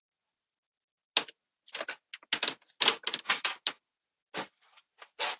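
Irregular clicks and knocks as a probe thermometer and its cable are pulled out of the oven and set down on a glass-ceramic cooktop, starting about a second in.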